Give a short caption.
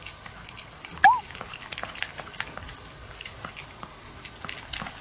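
Pomeranian licking a squeeze-tube paste treat: quick, irregular small wet clicks and smacks of its tongue and mouth.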